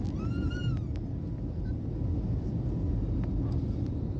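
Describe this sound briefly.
Jet airliner engines at takeoff power, heard inside the cabin: a loud, steady, deep rumble as the plane rolls down the runway and climbs away.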